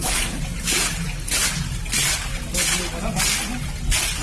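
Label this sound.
water splash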